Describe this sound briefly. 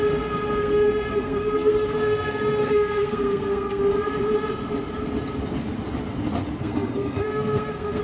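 Steam locomotive whistle sounding two long blasts while a passenger train's coaches rumble and clatter past on the rails.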